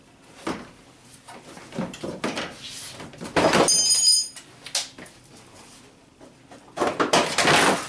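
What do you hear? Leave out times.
Plastic front bumper cover of a 2003 Honda Civic being pulled free, its clipped edges coming loose from the fender and brackets in a series of irregular scrapes and knocks.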